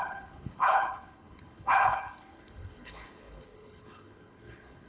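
A dog barking: three sharp barks about a second apart, then a fainter fourth.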